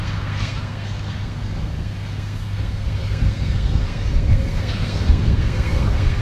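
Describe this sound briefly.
Ford 8730 tractor's diesel engine running steadily under load as it pulls a Hesston big square baler through straw, a constant low drone mixed with the baler's working clatter.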